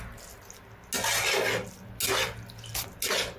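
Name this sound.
spatula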